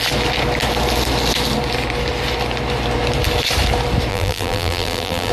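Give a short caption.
Paper packaging of a cornstarch brick crinkling and tearing as it is peeled away by hand: a run of small irregular crackles.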